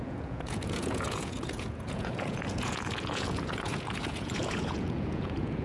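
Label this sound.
gravel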